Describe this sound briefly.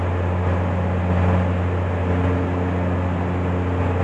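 Cabin sound of a Dash 8-Q400 in flight: the steady low drone of its twin turboprop engines and propellers over a hiss of airflow.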